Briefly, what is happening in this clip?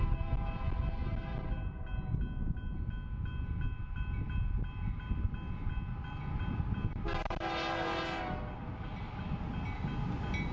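Freight train diesel locomotive horns over the low rumble of the locomotives.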